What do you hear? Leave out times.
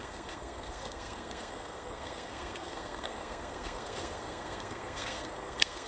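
Hand pruning clippers cutting a fresh grapevine.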